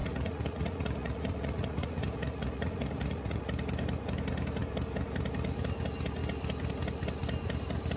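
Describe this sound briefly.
Machine running steadily with a fast, even chugging rhythm like a small engine.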